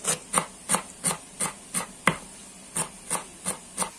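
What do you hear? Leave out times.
Knife chopping on a cutting board.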